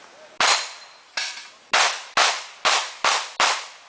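A fast string of pistol shots in a practical shooting stage, seven sharp reports about half a second apart, the second one quieter than the rest.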